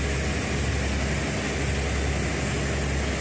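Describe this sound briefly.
Passenger ferry's engines running steadily under way, a loud, even low drone, with the rush of water from the churning wake.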